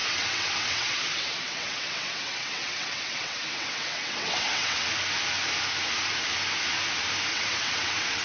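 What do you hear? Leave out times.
KiHa 54 diesel railcar at engine start: a loud, steady hiss with a faint low engine hum underneath.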